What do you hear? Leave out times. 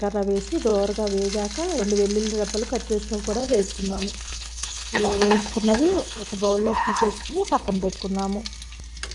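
Green chillies, coriander seeds, cumin and garlic sizzling as they fry in oil in a pan while being stirred. A person's voice rises and falls in pitch over the sizzle.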